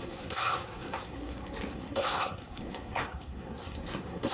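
A metal ladle stirring a thick bean-and-brinjal curry in a metal kadai: four short scraping swishes spread over a few seconds.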